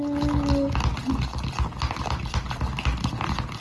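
A person hums one steady note for about the first second. Then comes a quick, irregular run of small clicks and taps from a spoon knocking and scraping in a plastic container as slime mixture is stirred, with one sharper tap near the end.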